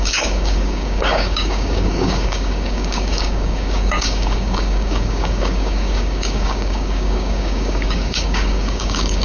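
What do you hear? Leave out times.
A mouthful of salad being chewed, with soft crunching and irregular short sharp clicks.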